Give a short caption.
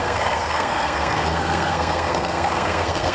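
A FIRST Robotics Competition robot running, heard from a camera mounted on it: dense mechanical noise and rattle.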